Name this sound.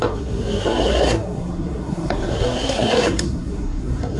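kitchen knife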